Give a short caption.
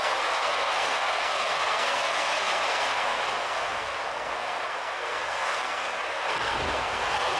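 Surf washing over lava rocks along the shore, a steady rushing hiss that eases and swells slightly.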